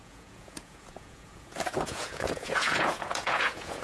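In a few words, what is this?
book pages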